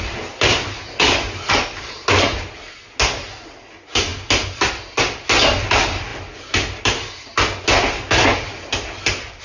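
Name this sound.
punching bag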